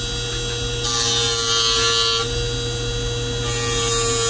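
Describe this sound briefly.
Electric drill running with an abrasive bit, smoothing down plastic on a drill's fan and rotor assembly.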